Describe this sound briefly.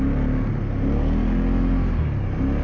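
ATV (four-wheeler) engine running hard, heard from the rider's seat, its pitch rising and falling over and over as the throttle is opened and eased through the snow, with several brief drops when the throttle is let off.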